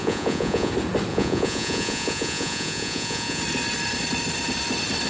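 Train passing close by: rail cars clacking over the rail joints at a quick, even beat. About one and a half seconds in, the clacking gives way to a steady, high-pitched squeal of the wheels over a continuous rumble.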